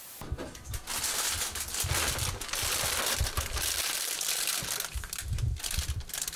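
Loud, irregular rustling and crinkling close to the phone's microphone, with uneven low thumps, starting about half a second in.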